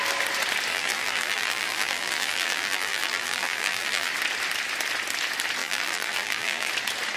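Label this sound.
applause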